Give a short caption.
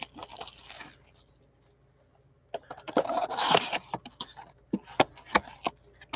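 A cardboard trading-card blaster box being unwrapped and opened.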